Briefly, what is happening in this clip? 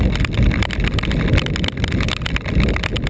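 Strong wind buffeting the microphone in gusts, a loud low rumble that swells and eases, over rain and choppy lake water.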